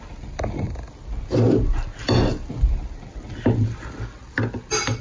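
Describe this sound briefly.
Table knife cutting through a honey-soaked pancake.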